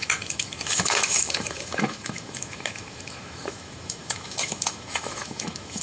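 A small dog eating wet food, with faint, irregular chewing and lip-smacking clicks.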